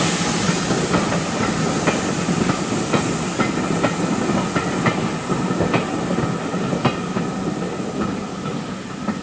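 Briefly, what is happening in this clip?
Two Terrier A1X steam tank engines pass with steam hissing loudly.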